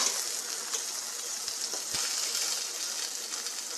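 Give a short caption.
Hot dogs and bologna sizzling in a stainless steel frying pan, a steady high hiss. Through it come a few sharp clinks of a metal fork against the pan as the pieces are turned.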